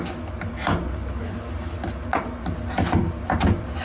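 Kitchen knife cutting carrots on a wooden cutting board. There are several sharp knocks at an uneven pace as the blade goes through each piece and strikes the board.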